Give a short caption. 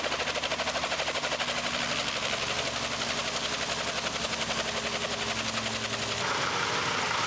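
A Robinson helicopter running on the ground at a steady idle.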